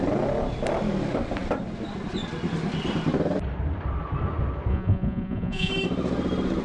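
Kawasaki Z650 parallel-twin engine running at low speed in traffic, with a vehicle horn tooting briefly near the end.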